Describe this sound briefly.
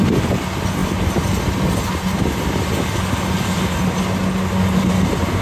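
Kubota DC-70 rice combine harvester running steadily while cutting rice, a constant engine drone under the clatter and hiss of the machine.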